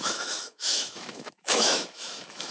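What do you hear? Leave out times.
A man's heavy, gasping breaths.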